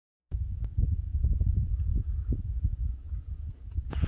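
Silence, then from about half a second in, a low, uneven rumble of wind buffeting the microphone outdoors.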